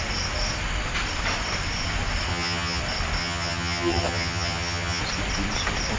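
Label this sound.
insect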